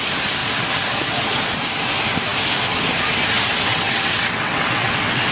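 Helicopter running, a steady rushing noise of engine and rotors.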